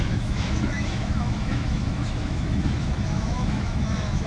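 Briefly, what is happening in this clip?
Heritage train coaches rolling slowly past with a steady low rumble and scattered clicks and knocks from the wheels and running gear.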